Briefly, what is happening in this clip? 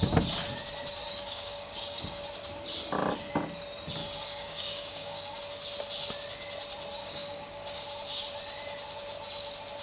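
Forest insect chorus: a steady high drone of crickets or cicadas.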